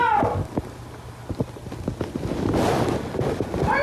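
A cat's meow falling in pitch and ending about half a second in, then scattered light clicks and taps, a brief rustle near three seconds, and the start of another meow at the very end.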